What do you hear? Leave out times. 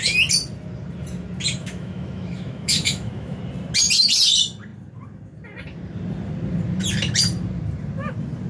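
Lovebirds giving a dozen or so short, sharp, shrill calls at irregular intervals.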